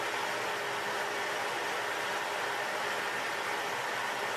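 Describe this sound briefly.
Steady in-flight cockpit noise of the Boeing T-X jet trainer: an even rush of air and engine noise from its single GE F404 turbofan, heard inside the closed canopy, with a faint steady hum under the hiss.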